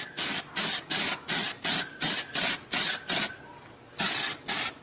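Aerosol spray-paint can sprayed in quick, even short bursts, about three a second, with a brief pause after about three and a half seconds before the bursts resume.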